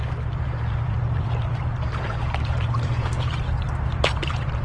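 Creek water running over a shallow rocky bed, under a steady low rumble, with scattered light crackles and one sharp click a little after four seconds in.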